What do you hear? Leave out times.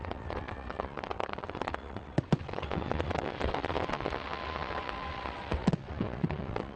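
Aerial fireworks display: shells bursting in a dense, continuous string of bangs and crackles, many reports overlapping.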